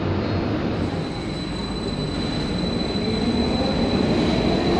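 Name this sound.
metro train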